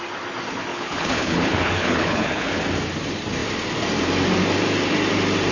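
1963 Land Rover Series 2A engine starting and running, getting louder about a second in, on an engine being brought back to life after years of sitting, with an aerosol sprayed at the engine to help it fire.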